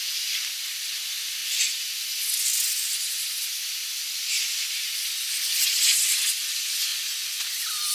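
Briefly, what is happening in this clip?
Soap foam in buckets fizzing and crackling as its bubbles burst: a steady high hiss with scattered sharper crackles and clicks.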